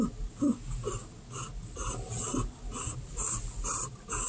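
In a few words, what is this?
cat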